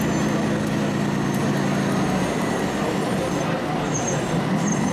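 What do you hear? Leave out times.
Motor hum of a 1:14-scale RC excavator as it slews its boom.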